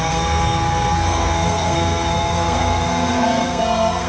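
Mechanical siren on a 1922 fire truck, worked by hand, wailing at a nearly steady pitch over a low rumble.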